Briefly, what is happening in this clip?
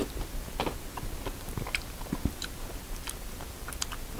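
A person chewing and sipping spoonfuls of ration soup.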